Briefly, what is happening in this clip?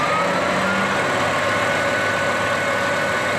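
Peterbilt roll-off truck's diesel engine idling.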